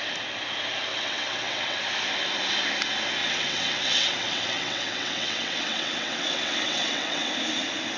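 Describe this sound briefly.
Jet airliner engines running at low power as the plane taxis on the ground: a steady high-pitched whine over a rumbling hum.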